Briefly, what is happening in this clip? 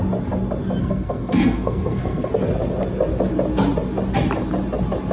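Cloth surgical drapes being handled and pulled off: soft rustling and small handling noises with a few sharp clicks, over a steady low hum.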